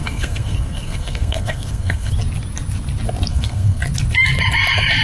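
A chicken gives one drawn-out call lasting about a second near the end, over faint scattered clicks of a pig and hens feeding from a bowl and a low background rumble.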